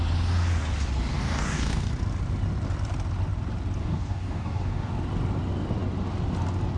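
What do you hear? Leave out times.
Ride noise from a moving road vehicle.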